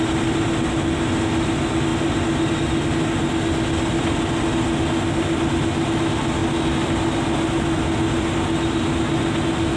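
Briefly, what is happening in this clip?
Steady cabin noise inside a moving MSRTC bus at cruising speed: engine and road noise with a constant low hum.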